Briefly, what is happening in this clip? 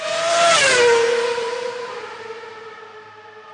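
A race car passing at speed.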